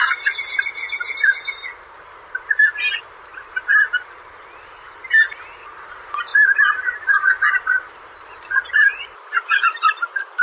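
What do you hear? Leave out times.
Canvasback duck calls.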